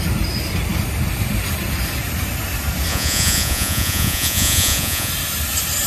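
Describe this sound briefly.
A steam-hauled heritage passenger train, maroon carriages and the 3001 steam locomotive, rolling past on the rails with a steady heavy rumble.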